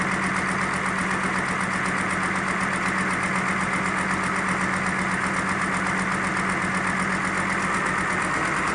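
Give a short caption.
Komatsu PC200-7 excavator's diesel engine running steadily while warming up, its speed held by hand at the fuel-pump throttle linkage because the faulty governor motor, which made the revs hunt up and down, is unhooked.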